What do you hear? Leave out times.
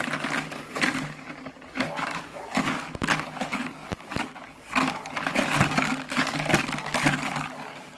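Hard plastic rattling and knocking in repeated bursts, from a plastic container shaken and struck by the decoy during bite work. Under it runs a dog's low growling as it holds the bite sleeve.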